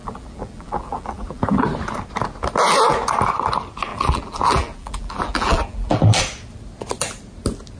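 Close handling noises of a small zippered silicone pouch: a rasping zip about three seconds in, then crinkly rustles and a few sharp clicks as it is opened and its contents taken out.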